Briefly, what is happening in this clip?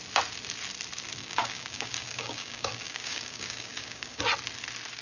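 Egg fried rice sizzling in a hot pan as a spatula stirs and turns it, with a steady hiss and repeated sharp scrapes of the spatula against the pan.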